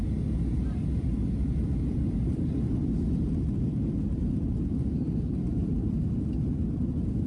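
Steady, loud low rumble of cabin noise aboard a Boeing 737-900 airliner.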